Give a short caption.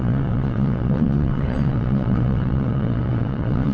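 Commuter electric train running, heard from inside the car: a steady low hum.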